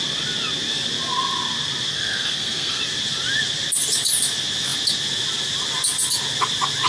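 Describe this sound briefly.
Steady high-pitched drone of forest insects, with short, very high chirping calls breaking in again and again, in small clusters.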